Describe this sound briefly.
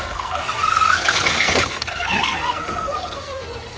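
Electric motors of RC rock crawlers whining, the pitch rising and falling with the throttle as the trucks climb the muddy slope.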